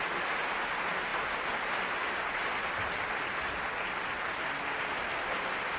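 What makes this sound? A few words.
applause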